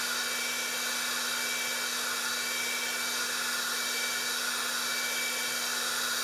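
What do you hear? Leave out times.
Handheld electric heat gun running steadily, its fan motor giving a constant hum under the rush of hot air, as it warms a suspect chip on a circuit board to bring back a heat-sensitive fault.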